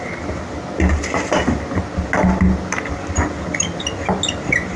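Wooden rolling pin knocking and rolling on a stone countertop as a ball of paratha dough is rolled out, starting about half a second in, loudest around two seconds in, then lighter clicks.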